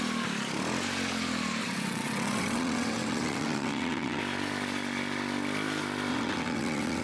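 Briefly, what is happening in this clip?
Go-kart engine on a motorized tricycle running under way, its pitch dipping and climbing again several times as the throttle is eased and reopened.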